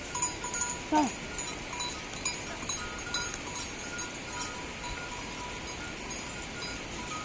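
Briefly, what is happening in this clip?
Small livestock bells clinking irregularly in short ringing strikes over a steady hiss.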